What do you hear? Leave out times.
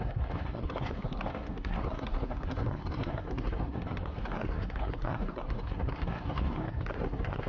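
Heavy wind buffeting on the microphone of an action camera riding on a galloping racehorse, a steady low rumble broken by many quick knocks and thuds from the hoofbeats and the jolting of the camera.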